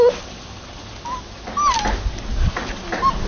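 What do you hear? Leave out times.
Puppy whimpering: a series of short, faint whines that rise and fall.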